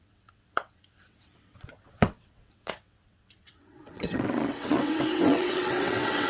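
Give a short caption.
A few light clicks and taps.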